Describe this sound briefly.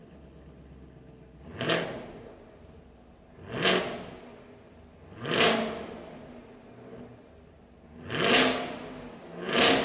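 Chevrolet Camaro's naturally aspirated 6.2-litre V8 idling with a low hum.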